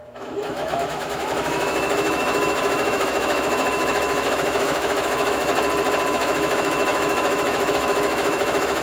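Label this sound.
sewing machine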